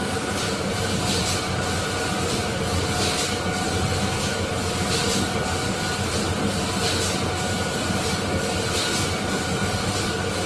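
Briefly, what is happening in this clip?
Heavy industrial machinery running steadily.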